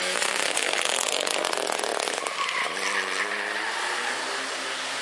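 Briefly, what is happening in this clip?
Mitsubishi Lancer Evolution rally car's turbocharged four-cylinder engine at racing speed.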